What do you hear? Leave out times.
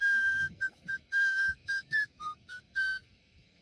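A person whistling a short tune: a run of brief held notes in two phrases, some sliding up into the note, ending on a long falling slide.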